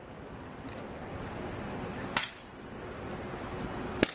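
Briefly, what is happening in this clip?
Steady background noise of a busy city square, broken by four sharp clicks.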